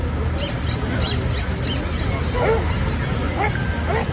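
Dogs whining and yipping, short pitched calls, with a quick run of high chirps in the first two seconds.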